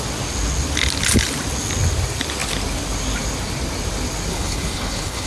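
A short splash and sharp knock about a second in as a small fish (black acara) strikes and thrashes at the surface of shallow swamp water on a float rig, over wind rumble on the microphone and a high steady buzz that comes and goes.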